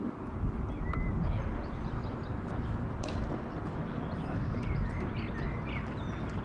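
Outdoor ambience with small birds chirping over a steady low rumble, broken by two sharp knocks, one about half a second in and one about three seconds in.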